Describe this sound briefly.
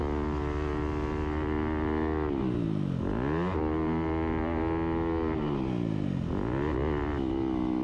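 2018 Yamaha YZ250F's single-cylinder four-stroke engine being ridden hard, revving up and down over and over. The pitch climbs, drops sharply off the throttle and climbs again several times through the stretch.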